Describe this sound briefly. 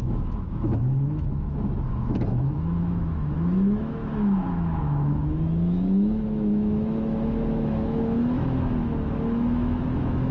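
Toyota JZX100 Mark II's straight-six engine revving up and falling back again and again as the car is drifted, heard from inside the cabin.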